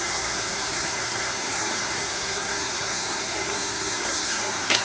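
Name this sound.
room noise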